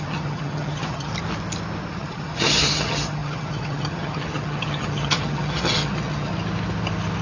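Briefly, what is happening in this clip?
People eating with chopsticks: chewing, slurping and the clicks of chopsticks and spoons on dishes.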